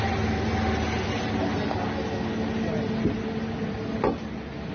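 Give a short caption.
A motor vehicle's engine running: a steady hum.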